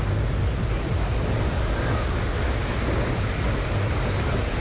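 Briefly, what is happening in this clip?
Surf breaking and washing up the sand in a steady rush, with wind rumbling on the microphone.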